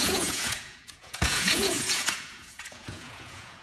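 Packing tape pulled off a handheld tape gun and pressed along the top of a cardboard box: two long tape screeches, each starting with a sharp knock, about a second and a half apart.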